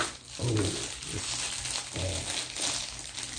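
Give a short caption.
Clear plastic bag crinkling and rustling as hands unwrap a small accessory from it.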